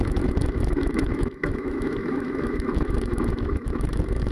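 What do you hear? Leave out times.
Steady rumbling road and wind noise of riding, picked up by a camera mounted on the handlebars.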